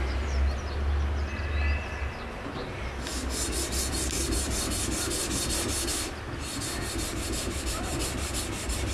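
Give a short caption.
Kitchen knife blade being stroked back and forth on an 800-grit sharpening stone, a rhythmic gritty rubbing.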